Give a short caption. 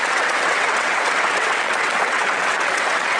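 Audience applauding.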